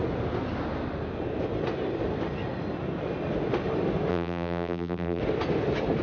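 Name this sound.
steam locomotive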